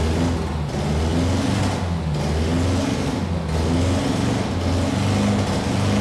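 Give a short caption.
Freshly built Ford Sierra engine with Bosch K-Jetronic fuel injection and a homemade guillotine throttle body, running on its first start.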